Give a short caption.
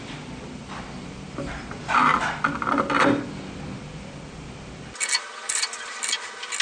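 Hands handling a smartphone and a 3D-printed plastic photo stand: plastic rubbing and knocking.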